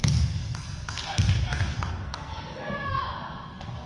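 A basketball bouncing a few times on a hardwood gym floor, the loudest bounces about a quarter second and about one and a half seconds in. Voices call out, echoing in the large gym.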